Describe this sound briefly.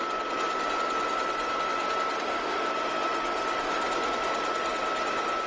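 Tolmac MT12 front-mounted potato lifter and its tractor working through a potato row, a steady loud mechanical running noise with a constant high whine.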